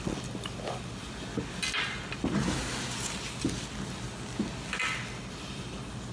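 Light, scattered clicks and taps of a toddler's small metal spoon against her plate and the table as she eats, with two sharper clicks about two seconds and five seconds in.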